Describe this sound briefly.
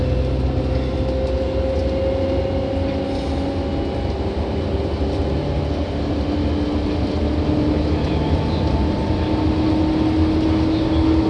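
Seibu 2000 series electric train accelerating, its traction motors whining in several tones that rise slowly in pitch over a steady low rumble of the running gear, growing gradually louder.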